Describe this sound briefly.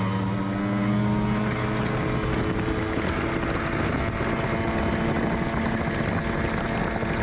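Jet outboard motor on a jon boat, run hard, with rushing wind and water.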